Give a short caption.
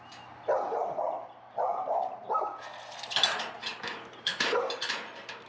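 A dog barking over and over in short barks that come in clusters, with a steady low hum underneath.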